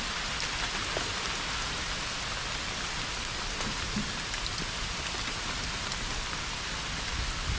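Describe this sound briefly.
Steady rain falling, an even hiss.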